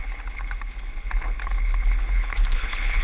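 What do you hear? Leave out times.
Wind buffeting an action camera's microphone while a mountain bike's tyres roll over a loose dirt and gravel trail, with knocks from bumps and jumps now and then.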